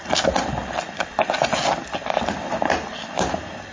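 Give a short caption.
Wire whisk beating thick egg-yolk custard cream (pastry cream) in a stainless steel saucepan, its wires clicking and scraping against the pan's sides and bottom in an irregular run of taps.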